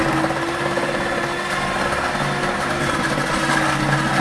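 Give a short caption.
Electric hand mixer beating cake batter: the motor starts suddenly and runs with a steady whine that dips slightly in pitch now and then.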